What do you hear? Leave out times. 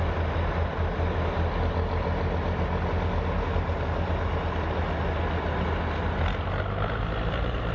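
Large Case IH Magnum farm tractors' diesel engines running steadily.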